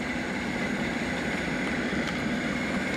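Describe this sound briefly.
Electric blender motor running steadily at speed, grinding minced beef and ice into meatball paste: a constant whine over a rough churning sound.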